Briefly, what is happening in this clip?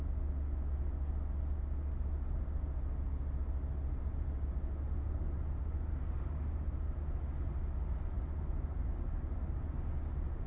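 Mercedes-Benz 190D 2.5 Turbo's OM602 five-cylinder turbodiesel running steadily at cruising speed, heard from inside the cabin as a deep drone with road noise.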